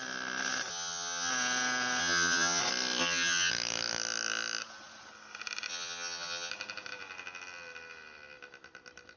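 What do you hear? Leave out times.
1989 Yamaha PW50's 49cc two-stroke single-cylinder engine revving up and down as the minibike is ridden, in several clips joined by abrupt cuts.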